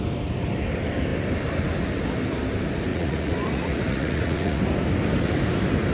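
Hand-held tube fireworks (tezutsu hanabi) spraying sparks, a steady rushing hiss that grows a little louder toward the end.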